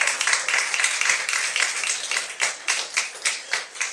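Applause from a small group of people: many overlapping hand claps, thinning out and fading near the end.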